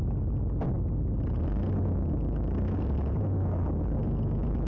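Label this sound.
truck engine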